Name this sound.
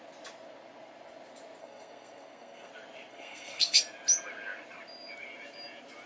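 handling noise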